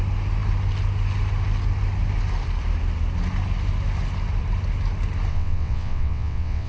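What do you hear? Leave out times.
Wind rumbling on the microphone over choppy sea water lapping and splashing against concrete breakwater tetrapods, a steady wash of noise.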